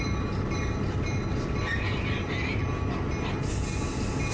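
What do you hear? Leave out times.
Diesel locomotive running steadily as the train rolls slowly, heard from inside the cab.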